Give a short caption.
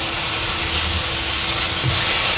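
Vegetables frying in hot oil in a nonstick pan.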